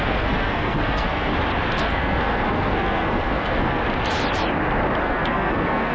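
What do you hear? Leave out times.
Heavy tropical rain pouring down on a street: a dense, steady hiss of downpour.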